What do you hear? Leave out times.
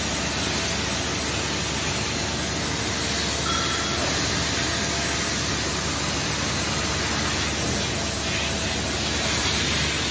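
Die-casting machine and its shop running with a steady, even hiss and hum across the whole range.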